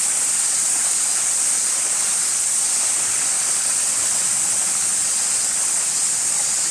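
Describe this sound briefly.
Steady, unbroken high-pitched drone of a summer cicada chorus.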